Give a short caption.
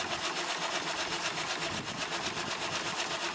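Small stationary steam engine running, its exhaust beating in a fast, even rhythm with mechanical clatter from the moving parts.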